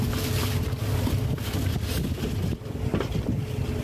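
Motorboat engine running steadily as a low hum, with wind buffeting the microphone.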